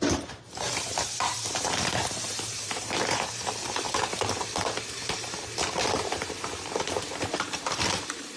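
Irregular small clicks, taps and rustles of objects being handled: makeup items and other small things rummaged out of a handbag and set down on a table.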